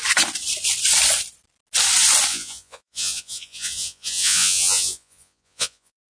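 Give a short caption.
Long, stiff Siberian iris leaves rustling and crackling as they are twisted and plaited by hand, in many irregular bursts of different lengths with short silent gaps between them.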